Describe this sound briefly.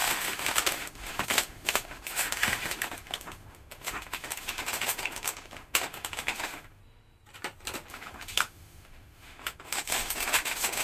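Cardboard box and clear plastic packaging tray being handled and unpacked: crinkling, rustling and clicking in irregular bursts with short pauses.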